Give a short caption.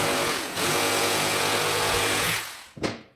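An electric jigsaw cutting MDF board: a few light knocks as the work is handled.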